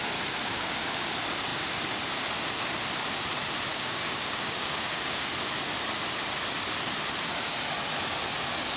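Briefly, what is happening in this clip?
Waterfall pouring over a broad rock ledge in several channels: a loud, steady rush of falling water.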